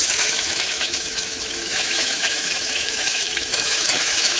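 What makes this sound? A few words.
frying onions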